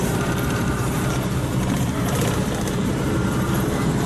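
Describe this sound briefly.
Steady engine and road rumble heard from inside a moving vehicle's cabin.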